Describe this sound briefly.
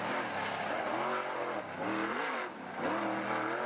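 A single dirt-track modified race car's V8 engine running hard around the oval. Its pitch drops as it comes off the throttle into the turns and climbs again as it accelerates down the straights.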